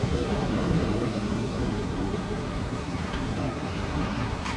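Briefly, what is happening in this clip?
Surf washing and foaming over shoreline boulders close by.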